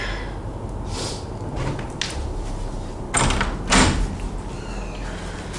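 Wooden panelled door being opened: the handle turns and the latch gives one sharp click a little past halfway, the loudest sound here.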